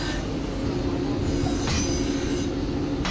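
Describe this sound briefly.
Hammer blows on a handled chisel or set tool held against a red-hot steel bar on an anvil while a bolo blade is forged.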